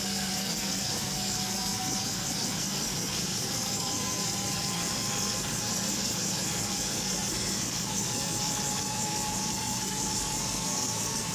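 Helicopter running, its turbine whine rising slowly in pitch as the engine spools up, with an evenly repeating beat from the rotor over a steady rumble.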